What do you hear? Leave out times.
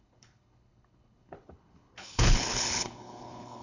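A few faint clicks.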